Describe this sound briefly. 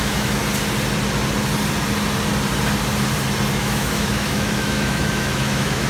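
Steady hum and whir of machinery and ventilation on a dry cleaning plant floor, with a low drone throughout.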